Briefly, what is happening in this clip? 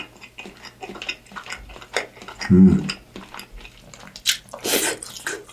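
Close-miked chewing of a broth-soaked pork cutlet (tonkatsu): a long run of wet bites and mouth clicks.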